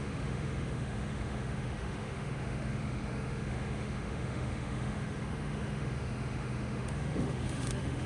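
Steady low background hum with a few held low tones. A few short plastic crinkles come about seven and a half seconds in, as a clear plastic wrapper around a wooden fork is handled.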